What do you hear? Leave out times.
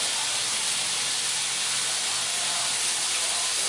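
A coiled sausage frying in a pan: a steady sizzling hiss of hot fat.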